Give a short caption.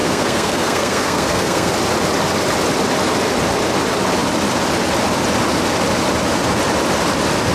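A swollen river in flood rushing steadily, its fast current churning past a fallen tree.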